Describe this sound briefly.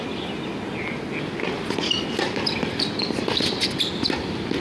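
Tennis rally on an outdoor hard court.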